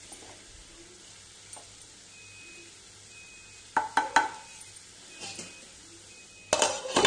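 Wooden spatula stirring and scraping fenugreek-leaf bhaji in a non-stick frying pan over a faint, steady sizzle. A pair of sharp knocks comes about three and a half seconds in, and a louder clatter near the end.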